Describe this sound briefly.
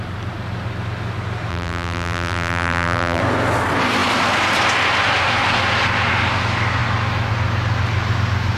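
Diesel locomotives of a CSX freight train running with a steady low engine drone that grows louder as they approach.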